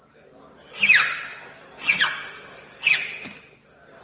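A hand file drawn across a brass key blank held in a vise: three rasping strokes about a second apart, each with a squeal that falls in pitch.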